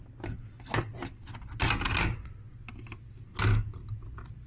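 Hard plastic clicks and knocks as the two halves of a black plastic controller enclosure are pulled apart and the lid lifted off, a handful of separate knocks with the loudest about three and a half seconds in.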